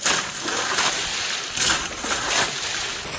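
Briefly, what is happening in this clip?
Bucketfuls of river water thrown against a tractor's bonnet, splashing and sloshing again and again over a steady wash of moving water.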